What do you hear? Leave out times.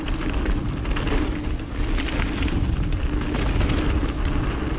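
Mountain bike descending a dirt trail, heard from a camera mounted on the rider: wind buffets the microphone, knobby tyres roll on packed dirt and gravel with a steady low hum, and the bike rattles and knocks over bumps throughout.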